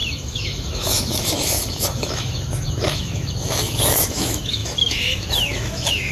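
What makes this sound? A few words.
chicken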